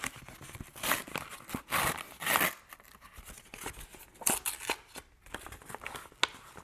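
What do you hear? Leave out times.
A paper mailing envelope being torn open by hand.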